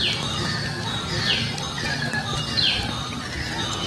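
A bird calling over and over, a short call that falls in pitch, four times about a second and a quarter apart. Faint taps of a steel fork pricking thin rolled dough on a stone board sound underneath.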